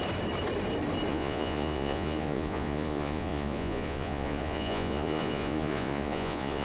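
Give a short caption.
Railroad passenger cars rolling past at close range: a steady rumble of wheels on rail with clickety-clack over the joints. Brief high-pitched wheel squeals come and go several times.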